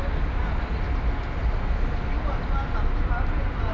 上海浦東新區 - in the square
Sitting in the square next to the, Discharge, The crowd, Traffic Sound, Binaural recording, Zoom H6+ Soundman OKM II